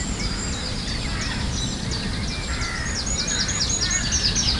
Early morning. 100 yards from the copse, facing west. Lots of birds, and lambs / poultry a long way off at Graston farm. My back was to the tent and you can hear my boy shifting on his air bed every now and then.
Recorded on a Tascam DR-40 with the built in mics set to wide.